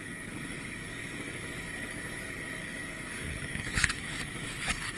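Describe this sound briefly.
Helicopter engine and rotor running steadily, heard from inside the cockpit, with a steady high tone over the engine noise.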